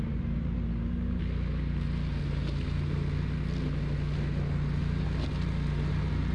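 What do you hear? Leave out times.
Ventrac tractor's engine running steadily as it drives the Tough Cut mower through tall, overgrown grass, getting louder as it comes closer.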